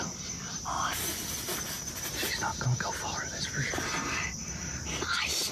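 Hushed, excited whispering by a boy, with a steady high-pitched tone running underneath.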